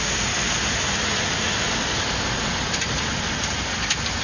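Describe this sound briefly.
Car driving slowly, heard from inside the cabin: a steady low rumble of engine and tyres.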